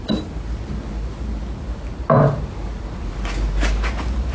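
A metal container set down on a wooden tabletop with one sharp knock and a short ring about two seconds in, after a lighter tap at the start. Faint clicks of handling follow as a can is picked up.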